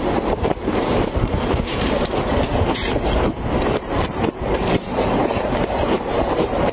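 Close-miked crunching of packed snow being bitten and chewed: a dense, unbroken run of quick crisp crunches.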